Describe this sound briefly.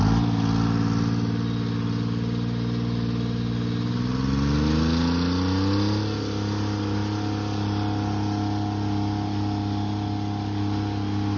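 Timberjack 230 skidder's two-stroke Detroit Diesel engine running, heard from inside the open cab as it drives.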